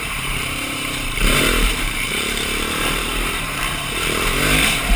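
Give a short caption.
2009 BMW G450X's single-cylinder four-stroke engine running under way, its revs rising and falling with the throttle.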